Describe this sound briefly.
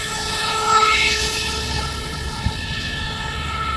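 Electric motor and propeller of a 600 mm foam RC airplane buzzing in flight, its pitch sliding up and down.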